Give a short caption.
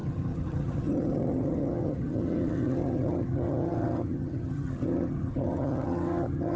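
Dirt bike engine running under load on a trail, its pitch climbing and dropping back several times as the throttle is opened and closed.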